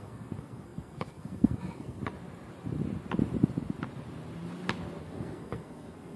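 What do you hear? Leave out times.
Basketball bouncing on an outdoor concrete court.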